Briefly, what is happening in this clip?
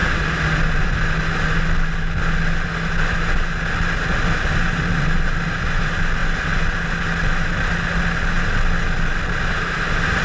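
Chevrolet Camaro 1LE driven at speed on a road course: steady engine and road noise, with no pause or break.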